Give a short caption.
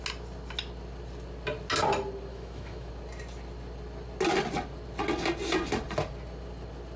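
Wooden spatula and spoon knocking and scraping against a metal cooking pot as chicken pieces are stirred.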